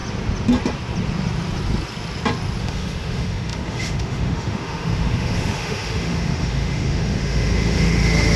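A steady low rumble that swells near the end, with a few sharp clinks of a serving spoon against steel serving pots.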